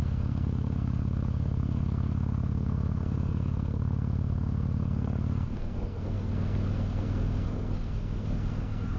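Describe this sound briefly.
Harley-Davidson Softail Deluxe's V-twin engine running steadily under way at road speed.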